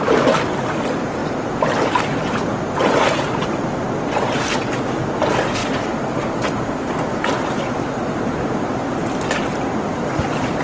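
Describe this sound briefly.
Hands splashing and sloshing in shallow muddy water, with many short splashes over a steady background rush.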